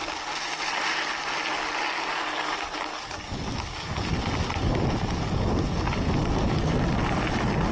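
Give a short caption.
Wind buffeting the microphone of a rider-mounted camera on a mountain bike moving along a dirt trail, with tyre noise and small rattles and knocks from the bike.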